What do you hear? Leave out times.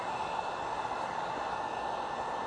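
Handheld electric heat gun running steadily, blowing hot air onto smoked vinyl tint film to soften it so it tacks down over the taillight's curves. A steady rush of air with a faint thin whine.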